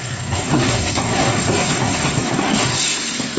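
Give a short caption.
Spout pouch filling and capping machine running.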